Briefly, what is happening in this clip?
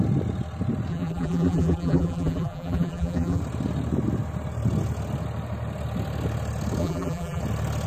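Farm tractor's diesel engine running steadily as it pulls a double-blade rotavator through tilled soil.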